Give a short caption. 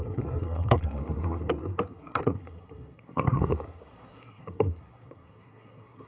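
Vehicle running with road and wind noise while moving.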